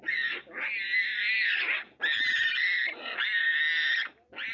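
Hamadryas baboons screaming: about five loud, high-pitched calls, the middle ones drawn out for one to two seconds each, with short breaks between.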